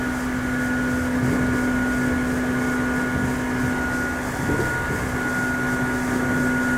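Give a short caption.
Meitetsu 6800 series electric train running, its traction motors and gears giving a steady hum at an even pitch.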